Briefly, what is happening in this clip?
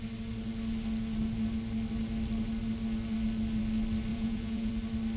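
Traxxas Aton quadcopter's motors and propellers humming at a steady pitch in flight, heard through the GoPro carried on board, over a low rumble of prop wash and wind.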